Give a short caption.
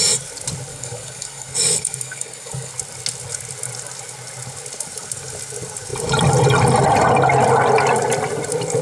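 Scuba regulator breathing heard underwater.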